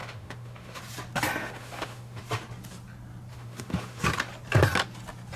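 Carded Hot Wheels die-cast cars in plastic blister packs being handled and shuffled out of a cardboard case: scattered light clacks and rustles, the loudest a little before the end, over a steady low hum.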